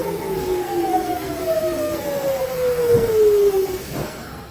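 Hitachi GTO-VVVF inverter and traction motors of a Kintetsu 1220 series train whining in several tones that fall steadily in pitch as the train brakes for a station stop. There is a thump about three seconds in, and the whine ends about a second later as the train comes to a stop.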